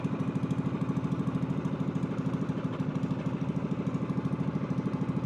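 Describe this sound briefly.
Small pull-start gasoline boat engine running steadily with an even, rapid beat.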